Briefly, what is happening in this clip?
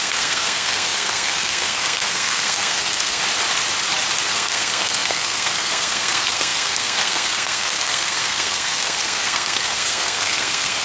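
Steady rain, an even hiss with no let-up, with a few short clicks over it and one sharper click late on.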